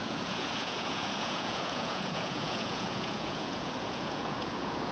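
Small sea waves washing against a rocky beach shore, mixed with steady wind on the microphone.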